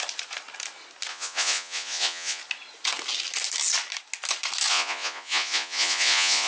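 A clear plastic packet and a paper instruction leaflet from a small bead-weaving kit crinkling and rustling as they are unwrapped by hand, with many small clicks and crackles. The rustling gets louder about three seconds in.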